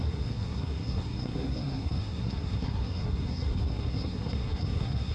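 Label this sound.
cricket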